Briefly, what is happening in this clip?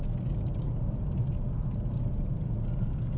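Steady low road rumble heard inside a car's cabin at highway speed, from tyres and engine.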